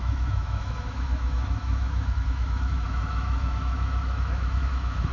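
Swamp buggy engine idling steadily, a low, even rumble with no revving, while hooked to a tow strap.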